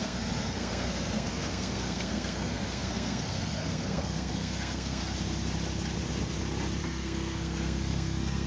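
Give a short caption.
Soybean cutter thresher running steadily under load: a constant mechanical drone and rush from the machine's engine and threshing drum while it threshes soybean plants and delivers grain from its outlet chute.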